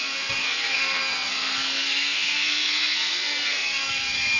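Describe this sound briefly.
AEG CX7-1-30EB cordless vacuum running as a handheld, a steady motor sound.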